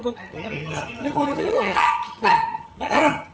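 A dog barking, two loud, short barks a little past halfway through, mixed with people's voices.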